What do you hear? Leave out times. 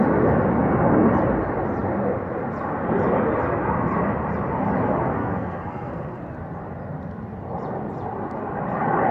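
JF-17 Thunder fighter jet, with its single Klimov RD-93 turbofan, flying past overhead: a loud jet roar that swells and eases several times.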